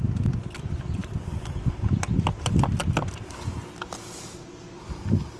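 Irregular clicks and taps of hands handling and unscrewing parts of a plastic Rain Bird sprinkler valve in its valve box, with low rustling handling noise, dying down over the last second or two.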